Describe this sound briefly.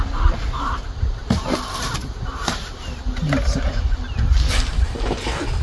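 Hand masonry work with cement mortar: a shovel scraping wet mortar and a trowel working it onto stone, with a few sharp knocks. A steady low rumble of wind on the microphone runs underneath.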